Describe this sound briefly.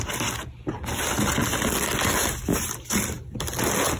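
Tissue paper rustling and crinkling as it is handled and pulled back from a shoe box, in irregular bursts with a few sharper, louder crackles.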